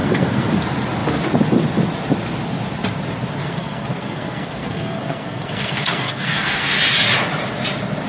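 Cab interior of a 1972 VW camper van under way, its air-cooled flat-four engine and road noise making a steady rumble. There are a few knocks about one and a half seconds in and a burst of hiss around six and a half seconds in.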